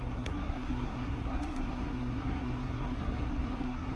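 Steady hum of a running electric motor, one constant pitch over a low rumble, with a couple of faint light clicks in the first two seconds.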